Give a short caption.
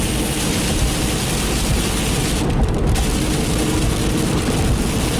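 Steady road and tyre noise heard from inside a car driving on a wet road in rain.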